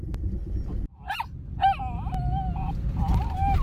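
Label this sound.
dog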